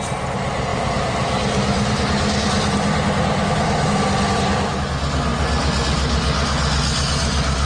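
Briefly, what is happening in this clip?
Diesel-electric locomotive engines running as a train moves through the yard.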